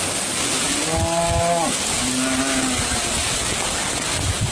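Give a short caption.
Cattle being swept along in floodwater, mooing.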